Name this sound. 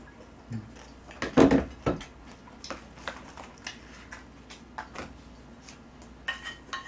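cutlery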